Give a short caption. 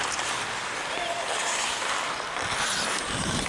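Ice hockey skate blades scraping and carving the ice in a steady hiss, heard close up from a skating player, with scattered sharp clicks of sticks and puck on the ice.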